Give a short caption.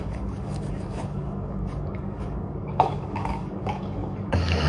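Scattered light clicks, taps and knocks of small objects handled on a metal tray while slime is being made, with a few louder knocks, over a steady low hum.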